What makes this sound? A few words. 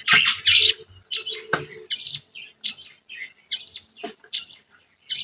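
bird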